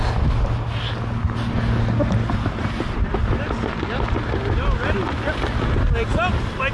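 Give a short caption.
Wind rumbling on the microphone, with scattered small ticks and knocks.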